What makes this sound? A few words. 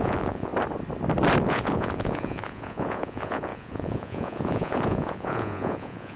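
wind noise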